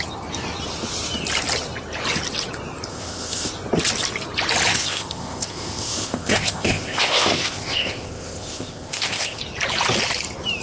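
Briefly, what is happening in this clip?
Oars of a small wooden rowboat working the water.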